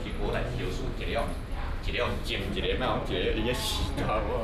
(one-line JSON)
{"title": "天公壇, Hsinchu City - Walking in the temple", "date": "2017-09-15 06:24:00", "description": "Walking in the temple, Binaural recordings, Sony PCM D100+ Soundman OKM II", "latitude": "24.80", "longitude": "120.96", "altitude": "24", "timezone": "Asia/Taipei"}